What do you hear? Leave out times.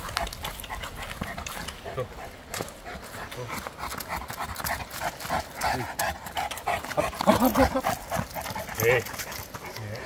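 A large Cane Corso dog panting in a steady rhythm.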